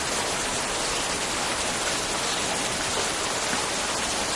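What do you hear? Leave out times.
Waterfall rushing steadily as water pours over rock ledges into a stream, with a few faint short high chirps.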